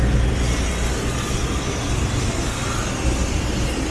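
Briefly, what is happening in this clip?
City street traffic: a motor vehicle's engine running close by, a steady low rumble over general road noise.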